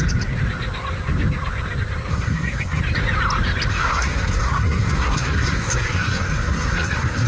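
Outdoor ambience: a steady low rumble with scattered bird calls, including a few short calls about three and a half to four and a half seconds in.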